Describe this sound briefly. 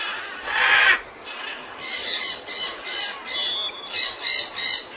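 Forest birdsong: several birds chirping and calling.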